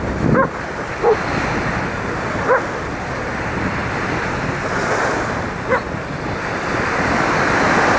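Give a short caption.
Steady rush of airflow over the microphone during paraglider flight.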